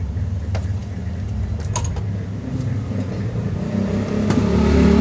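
An engine running steadily, getting louder and rising in pitch from about three and a half seconds in, with a few light clicks early on.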